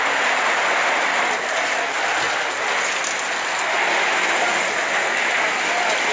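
Steady rushing hiss of water from fire hoses spraying onto a burning house, swelling a little a couple of times.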